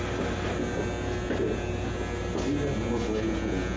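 Steady electrical buzz and hum from a running Aetrium 6000 bubble tester, with a couple of faint knocks.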